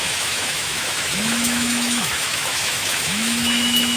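Heavy rain falling steadily, an even hiss. Through it, a low flat tone sounds twice, each lasting about a second and spaced about two seconds apart.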